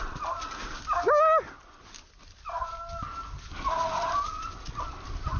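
Beagles baying on a rabbit's trail: a handful of short calls, the loudest about a second in, rising, held briefly and falling away, then several quieter ones.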